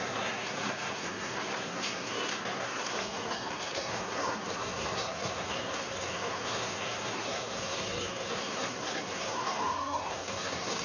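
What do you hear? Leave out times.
Bobcat 753 skid-steer loader's diesel engine running steadily, with scattered crunching, clattering and knocks of corrugated sheet metal and timber as the shed is torn down.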